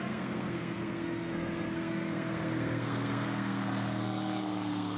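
V8 race ski boat engine running at speed: a loud, steady engine note.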